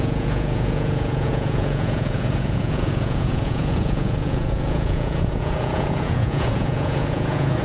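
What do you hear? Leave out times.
Small motorbike engine running steadily, heard up close, with road and traffic noise.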